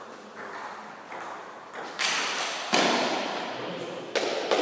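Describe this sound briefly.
Celluloid-type table tennis ball being struck by rubber paddles and bouncing on the table in a rally.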